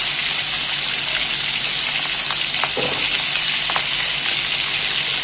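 Pieces of milkfish deep-frying in hot oil in a steel wok: a steady sizzle with a few small pops, as the fish is fried until lightly browned.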